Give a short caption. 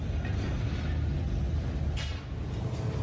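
Heavy factory machinery running with a steady low rumble.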